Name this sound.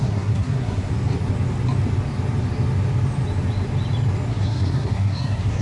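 spoon on pot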